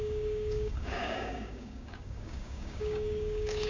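Telephone ringing tone heard through a mobile phone's earpiece: a steady single-pitched beep about a second long, sounding twice about three seconds apart. The call is ringing out unanswered.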